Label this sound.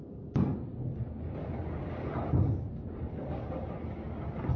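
knock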